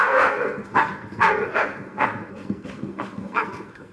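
A pit bull giving a run of short barks, several in a row, the first the loudest and the later ones weaker.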